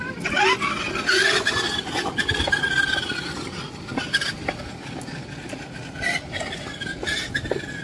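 Small electric motor and gears of a toy RC van whining, the pitch sagging and then climbing sharply about half a second in as it speeds up, then easing and rising again. Short scuffs and footsteps on concrete are heard throughout.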